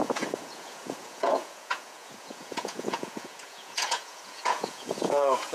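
Handling of a cordless drill and its battery pack after the battery has died: a scattered series of sharp plastic clicks and knocks, with quiet between them.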